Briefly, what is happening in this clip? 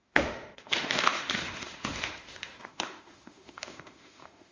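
Food being smashed and smeared by hand on a tiled floor: irregular knocks, cracks and crinkling.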